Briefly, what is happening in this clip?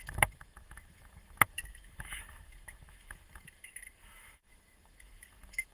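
Rock-climbing contact noise: a climber's hands, rope and gear scraping and knocking on granite. Scattered sharp knocks and clicks, a few of them loud, come over a low rumble.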